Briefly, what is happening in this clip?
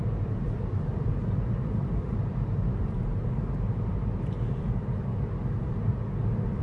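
Car driving along a road: a steady low rumble of engine and tyre noise.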